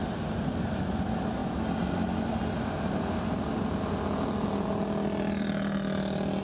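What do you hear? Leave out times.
Steady loud rumble of wind and road noise on the microphone of a moving electric scooter in city traffic.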